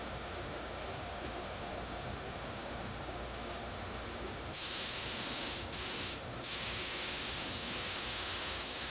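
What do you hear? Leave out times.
Gravity-feed compressed-air spray gun spraying black primer onto a steel tailgate.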